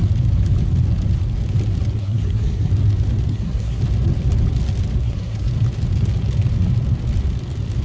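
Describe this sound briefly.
Car driving on wet roads in rain, heard from inside the cabin: a steady low rumble of engine and tyres.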